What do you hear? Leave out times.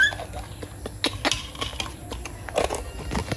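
Hungry baby macaque giving short, high squeaks while struggling with its milk bottle.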